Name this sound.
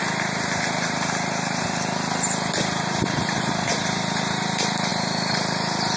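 ambient noise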